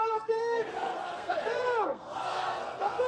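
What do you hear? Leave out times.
A protest crowd chanting and shouting slogans, with a man's voice leading through a microphone.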